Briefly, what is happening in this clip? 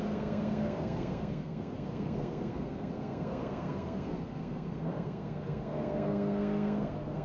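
Subaru BRZ's naturally aspirated flat-four engine, with a catless exhaust and Tomei header, run hard at high rpm and heard from inside the cabin over heavy wind and tyre noise. Its pitch climbs slowly and drops away several times.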